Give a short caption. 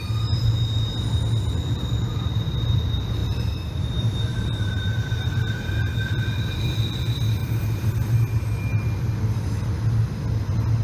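Union Pacific autorack freight train rolling around a tight loop curve: a steady low rumble with the wheel flanges squealing in long high tones that come and go.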